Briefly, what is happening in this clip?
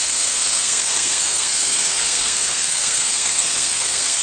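Pressure cooker whistling.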